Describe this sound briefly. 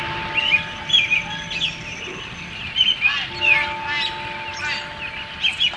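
Many small birds chirping in quick, short, overlapping calls.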